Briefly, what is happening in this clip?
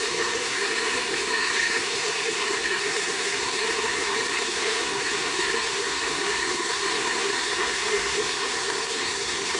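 Cylinder-head flow bench starting up.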